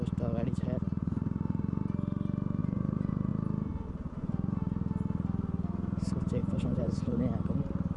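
Motorcycle engine running under way, heard from the rider's seat with a rapid, even firing beat. About four seconds in its sound drops briefly, then picks up again.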